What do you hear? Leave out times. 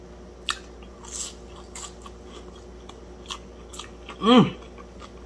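A person chewing and biting breaded fried fish, with scattered soft crunches and mouth clicks.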